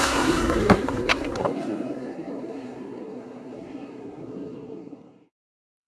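Rustling, scraping handling noise on the microphone of a handheld camera as it swings about, with two sharp knocks about a second in. It fades and cuts off suddenly about five and a half seconds in.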